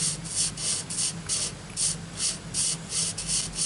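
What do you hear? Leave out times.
Felt-tip marker colouring on cardstock.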